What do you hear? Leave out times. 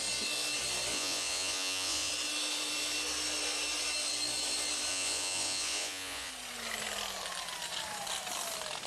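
Dual-action orbital polisher with a microfiber pad cutting with compound on a painted hood panel.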